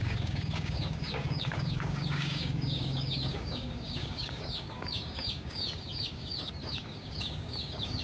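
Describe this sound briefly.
Chickens clucking, over fast repeated high chirps and a steady low hum.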